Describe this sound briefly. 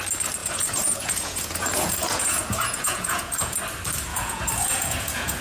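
A dog whimpering softly now and then, with a few metallic clinks from a chain leash.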